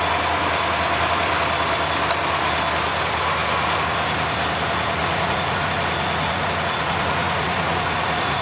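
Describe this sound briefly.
Ford 292 Y-block V8 idling steadily.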